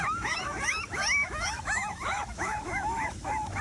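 A litter of newborn puppies squealing and whimpering together: many short, high squeaks overlap with no break.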